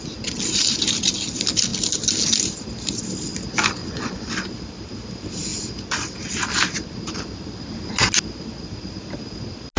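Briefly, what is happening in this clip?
Rustling and light clicks of a small 8mm film reel and its film strip being handled.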